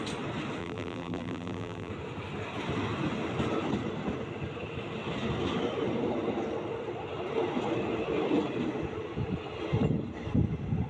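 Passenger carriages of a Thai train rolling past close by: a steady rumble and clatter of steel wheels on the rails. A few heavier clacks come near the end as the wheels cross a rail joint.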